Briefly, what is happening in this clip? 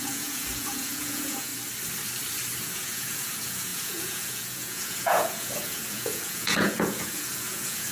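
Bathroom sink tap running steadily into the basin. A handful of sharp knocks sound over it.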